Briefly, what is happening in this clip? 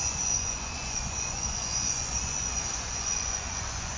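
Electric multirotor drone on a MultiWii flight controller, its motors and propellers whining steadily in flight with a slightly wavering pitch, over a steady low rumble.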